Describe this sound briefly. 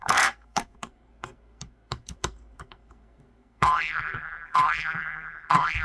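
Packaging being handled and unwrapped, giving short irregular crinkling and rustling bursts.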